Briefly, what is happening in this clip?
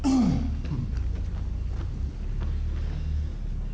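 Jobsite background on a drywall job: many sharp knocks and clatters over a steady low rumble, with a few short, indistinct voices.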